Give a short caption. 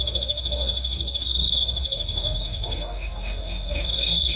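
Night insect chorus of crickets and belalang kerek. A steady high trill runs throughout.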